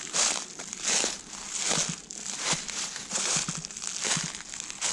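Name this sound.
footsteps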